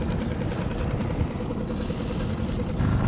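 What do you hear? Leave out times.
Small outboard motor running steadily as the skiff cruises under way, with water rushing along the hull.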